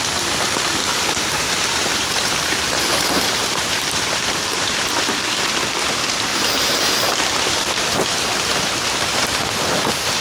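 Wood campfire burning in a rock fire pit: a steady hiss with frequent small crackles, and one louder pop about eight seconds in.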